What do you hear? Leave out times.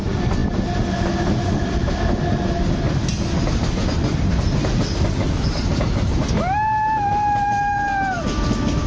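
Freight train hauled by an Alstom 12,000 hp electric locomotive running past close by, with a steady loud rush of wheels on rail.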